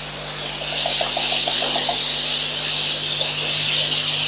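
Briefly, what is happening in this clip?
Bushveld ambience.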